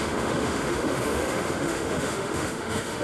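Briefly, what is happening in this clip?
Freight wagons rolling past at close range: a steady rumble of steel wheels on rail.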